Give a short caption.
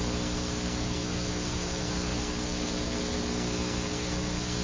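Steady hiss from a blank stretch of VHS tape playing back, with a steady low hum and its overtones underneath.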